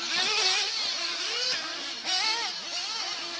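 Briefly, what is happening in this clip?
Small glow engines of 1/8-scale nitro off-road RC buggies, a Kyosho Inferno MP9 and a Losi, running on the track. Their high-pitched engine notes rise and fall as the cars accelerate and brake through the corners, two notes overlapping.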